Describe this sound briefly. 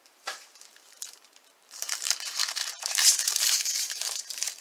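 A trading card pack's wrapper being torn open: a few faint rustles.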